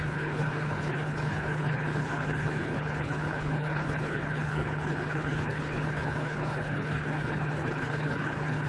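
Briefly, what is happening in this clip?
Steady low hum with a fainter high whine over a hiss, from ultrasonic probes driven by a function generator.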